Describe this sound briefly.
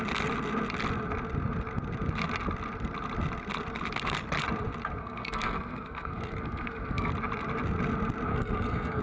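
A motor vehicle engine running at a steady speed.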